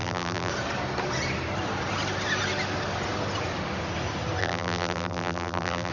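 Busy exhibition-hall ambience: a steady mix of crowd voices over a low hum.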